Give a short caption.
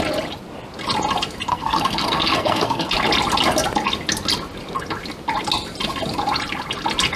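Used engine oil dripping and trickling into a drain pan while the tractor's spin-on oil filter is unscrewed by hand. The drips fall irregularly.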